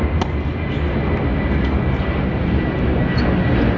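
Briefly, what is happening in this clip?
Tennis ball bouncing on a hard court and being struck by rackets during rallies, a series of short, sharp, irregular pops.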